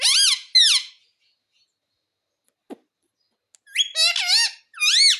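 Indian ringneck parakeet calling: two high, squeaky calls that rise and fall in pitch, a pause, then a second quick run of calls near the end.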